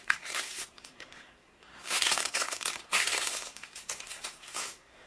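Clear plastic bag of card bases crinkling and rustling as a card base is pulled out of it. It comes in bursts, with a short pause about half a second in and the loudest rustling in the middle.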